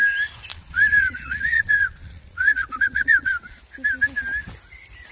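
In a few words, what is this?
whistling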